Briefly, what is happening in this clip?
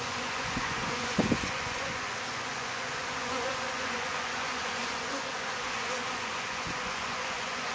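Honeybees of a newly installed colony buzzing steadily as they fly in and around the hive entrance.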